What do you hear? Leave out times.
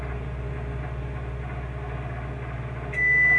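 Microwave oven running with a steady hum while its timer counts down.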